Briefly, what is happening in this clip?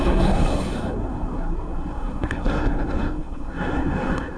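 Honda Monkey 125's small single-cylinder engine running at road speed with wind on the microphone, faltering with several brief dropouts.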